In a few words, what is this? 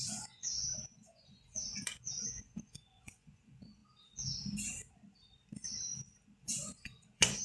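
sewing thread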